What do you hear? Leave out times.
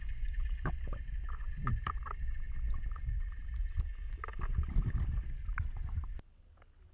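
Muffled underwater sound through a waterproof camera housing: low rumbling water movement with many small knocks and clicks as hands move toys against the housing and pool floor, and a faint steady whine through much of it.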